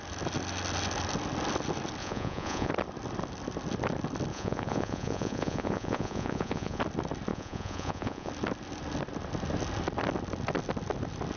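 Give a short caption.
Aprilia Pegaso 650 Strada's single-cylinder engine running steadily while riding, mixed with wind rush over the microphone.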